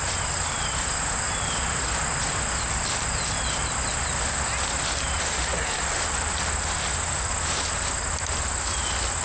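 Insects droning steadily at a high pitch, with a low rumble underneath and a few faint, short chirps.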